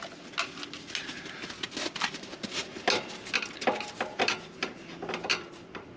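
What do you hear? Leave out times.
A screwdriver working a screw out of the top of a metal pellet stove vent pipe T: a run of irregular small metal clicks and scrapes.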